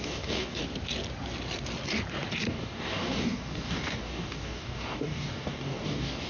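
A fillet knife cutting along a red snapper's backbone and through its rib bones, with irregular crunching clicks and crackles. The sharpest snaps come a little over one and a half seconds in and again about three and a half seconds in.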